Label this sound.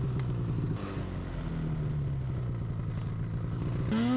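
snowmobile engine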